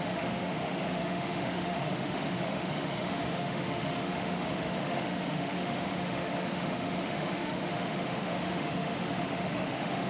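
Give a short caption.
Kaeser CS 121 100 hp rotary screw air compressor with a rebuilt airend, running unloaded at idle after being switched off load: a steady whine over a low hum.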